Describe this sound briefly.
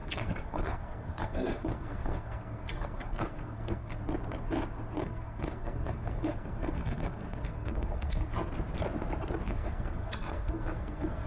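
A person chewing a mouthful of spicy Thai seafood salad with raw vegetables.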